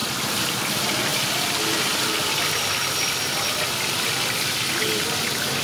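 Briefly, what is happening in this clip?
Fish heads deep-frying in a wide pan of hot oil, a steady sizzle with bubbling.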